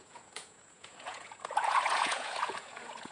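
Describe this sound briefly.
Shallow stream water sloshing and trickling as hands grope under a submerged log.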